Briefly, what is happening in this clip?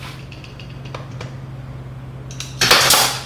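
Wooden cart frame with a metal pipe axle being handled and turned over on a table-saw top.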